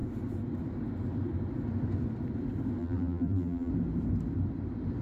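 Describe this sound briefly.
Steady engine and road noise heard inside a Ford Transit minibus on the move.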